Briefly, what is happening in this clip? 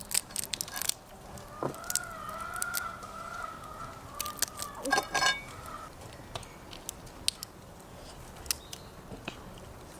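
Sharp cracks and crunches of cooked crayfish shells being broken open by hand, scattered throughout.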